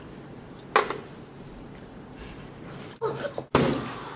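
A drink knocked over on a table: a sharp knock about a second in, a short gasp, then a second knock near the end as a paper cup tips onto its side.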